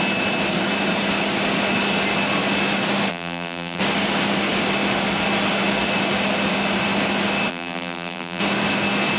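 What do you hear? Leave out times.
Steady turbine whine and hum from the parked prototype Boeing 737-100 with its systems powered, while its built-in forward airstair extends under power from the fuselage.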